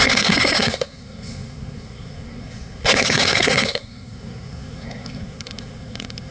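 Airsoft electric rifle (Echo1 AEG) firing two short full-auto bursts of rapid, evenly spaced shots, each under a second long and about three seconds apart. Fainter clicks of fire follow near the end.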